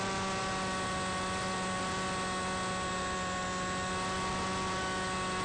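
Tek Sumo RC model's electric motor and enlarged propeller running steadily in flight, a loud, even whine heard from the onboard camera, with rushing air noise underneath.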